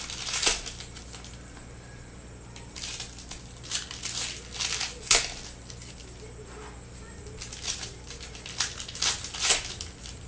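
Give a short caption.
Plastic wrapping on a Panini Prizm basketball retail box and its card packs being handled and torn open by hand: scattered sharp crinkles, crackles and tearing, with a steady low hum underneath.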